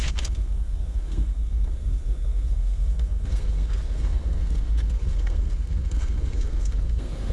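Jeep Wrangler JK driving slowly along a rough dirt trail, heard from inside the cabin: a steady low rumble of engine and tyres, with a few faint knocks.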